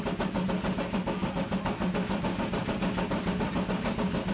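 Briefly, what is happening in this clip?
Advance-Rumely steam traction engine working hard under heavy load, belted to a power eater dynamometer: a fast, steady exhaust beat over the running drive belt and load machine, holding near 80 horsepower.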